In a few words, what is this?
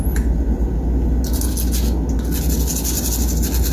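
scrub brush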